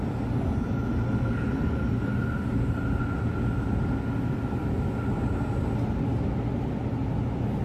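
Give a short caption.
CTrain light-rail car running, heard from inside the passenger cabin: a steady rumble of wheels and motors.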